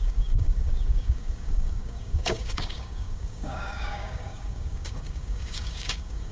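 A 45-pound Gayagung Firefox bow being shot: a sharp crack of the string on release about two and a half seconds in, a second click just after it, then a few fainter clicks. A low wind rumble on the microphone runs underneath.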